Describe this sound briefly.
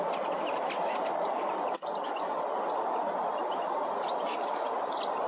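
A feeding flock of small finches calling faintly in short high notes over a steady background rush.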